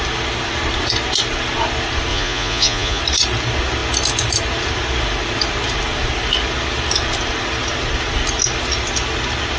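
Hard plastic parts of a transforming robot toy clicking and tapping as a small armor piece is tried against the figure's slots: scattered light clicks, the loudest about one and three seconds in.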